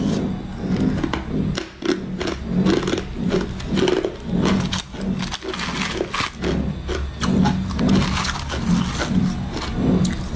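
Chunks of ice being crunched between the teeth: a run of sharp, irregular crunches while chewing. Around the middle there is a spoon scraping through ice in a plastic container.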